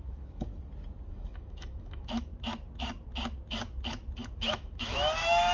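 Milwaukee Fuel cordless drill starting a hole in a metal motorcycle fender: the trigger is pulsed in a row of short bursts, about three or four a second, then the drill runs steadily near the end, its whine dipping in pitch and recovering as the bit bites into the metal.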